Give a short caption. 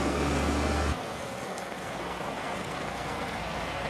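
Fire engine's diesel engine running at low speed as the truck manoeuvres, its note rising and easing off in steps.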